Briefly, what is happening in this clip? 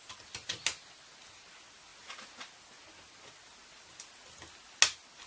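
Scattered small clicks and taps of pliers and wiring being handled at the back of a metal CNC control box.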